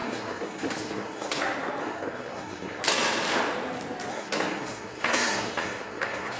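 Table football play in a large sports hall: irregular sharp knocks and bangs of balls and rods hitting, about ten of them, the strongest near the middle and about five seconds in, over a background murmur of voices.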